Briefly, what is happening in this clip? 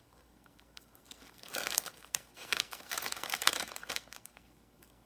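Plastic snack bag of white cheddar popcorn crinkling as it is torn open and handled, in three bouts of crackling with quieter pauses between.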